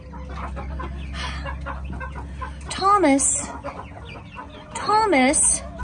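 Chickens clucking and calling as they feed, with two louder calls about two and a half and four and a half seconds in.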